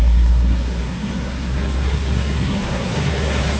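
Diesel railbus SA134 accelerating: a deep engine rumble with a whine that climbs steadily in pitch as it gathers speed, growing louder near the end.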